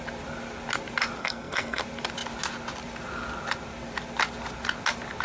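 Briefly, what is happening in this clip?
Black plastic self-inking rubber stamp being pushed down and its lock worked by hand: a string of irregular sharp plastic clicks. The lock is not holding the stamp down.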